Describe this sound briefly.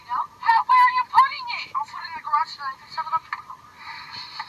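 Thin, tinny voices of people arguing, played back from a video through a phone speaker.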